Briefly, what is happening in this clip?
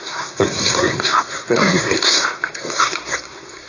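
Two dogs play-fighting, growling in repeated short bouts.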